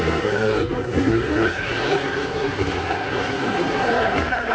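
Two drift cars in a tandem battle, their engines revving up and down repeatedly at high revs while the tyres squeal and skid through the slide.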